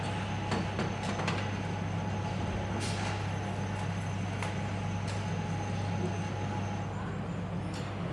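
Assembly shop ambience: a steady low machinery hum with scattered knocks and short bursts of hiss. A faint thin tone runs through the first two-thirds.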